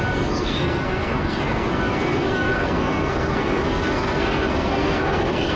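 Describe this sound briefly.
A large engine running steadily: a loud, even rumble with a held hum that does not rise or fall.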